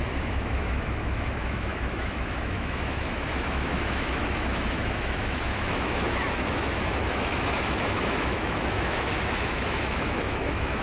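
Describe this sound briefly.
Steady rush of choppy, fast-running sea water with wind buffeting the microphone, swelling and easing in waves, over a constant low rumble.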